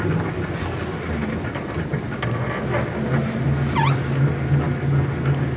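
Electric Jeep kit car with a HyPer9 motor rolling slowly over a dirt yard: a low, steady motor hum over tyre rumble. Short high chirps come through about once a second, with a falling whistle about four seconds in.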